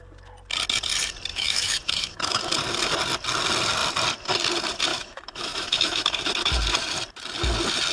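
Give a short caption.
Wood lathe spinning a claret ash bowl blank while a turning tool scrapes and rubs across the wood in repeated passes, with short breaks where the tool lifts off. The lathe motor hums low underneath.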